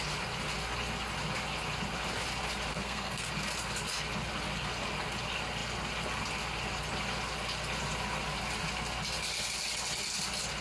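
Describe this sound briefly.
Vegetables sizzling in hot oil in a wok on a gas stove.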